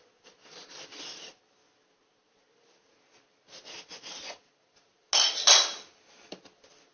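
A kitchen knife cuts down through soft dough onto a wooden board twice, each cut a short scrape. About five and a half seconds in comes a louder, sharp clatter with a metallic ring.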